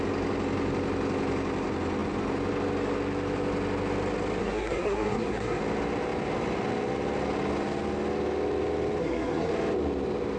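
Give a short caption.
A vehicle engine running steadily in slow stop-and-go traffic, over a constant rush of road and wind noise.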